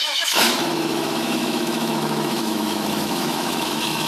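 Holden ute's 308 V8 starting up: it catches with a brief rev about half a second in, then settles into a loud, steady idle.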